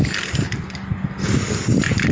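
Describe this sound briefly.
Aerosol spray paint can hissing in repeated short bursts as graffiti tags are sprayed onto a wall.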